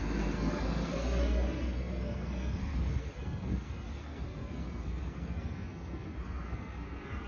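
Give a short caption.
City road traffic: cars driving past.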